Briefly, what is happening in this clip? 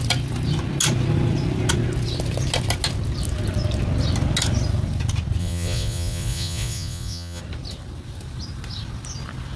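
Metal sieve and utensils clicking against a large aluminium cooking pot over a wood fire: scattered clicks.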